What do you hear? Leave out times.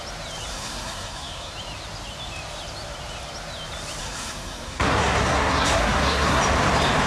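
Birds chirping, many short twittering notes over a faint low outdoor rumble.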